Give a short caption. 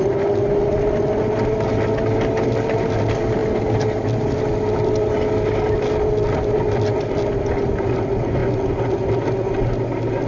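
Ride-on miniature railway train running along its track.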